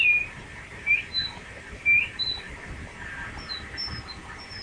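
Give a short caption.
A person whistling improvised birdsong: a long run of short, very high chirps and quick sliding notes, some rising and some falling, in phrases with brief pauses between them.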